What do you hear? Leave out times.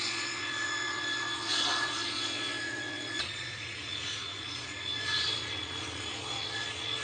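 Sliding panel saw ripping a rough timber board fed along the rip fence.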